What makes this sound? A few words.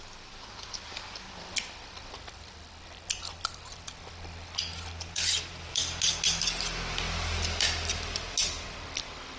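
spoons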